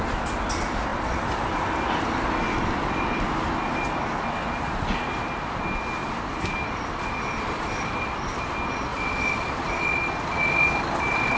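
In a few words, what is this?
reversing alarm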